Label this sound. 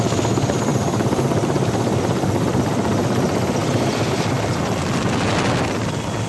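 helicopter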